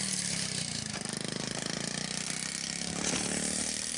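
Small 50cc dirt bike engine running in first gear: the revs dip at the start, then climb steadily as the rider holds the throttle without shifting up.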